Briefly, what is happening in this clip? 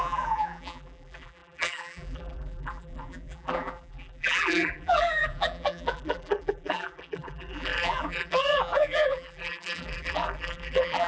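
People laughing in repeated bursts while a man gags and retches over a bin.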